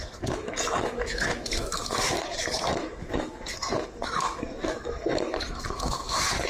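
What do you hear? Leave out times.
A person biting into and crunching a chunk of purple-tinted ice: a steady run of sharp crunches and crackles as it is chewed.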